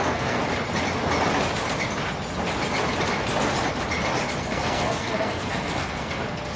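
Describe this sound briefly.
Inside a Volvo 7000 low-floor city bus on the move.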